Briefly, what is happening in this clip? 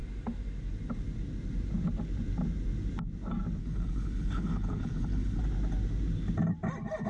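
Jeweller's piercing saw cutting a cast metal bangle braced on a wooden bench pin.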